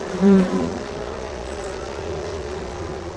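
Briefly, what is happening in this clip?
Honey bees buzzing at the hive entrance: a steady hum of many wings.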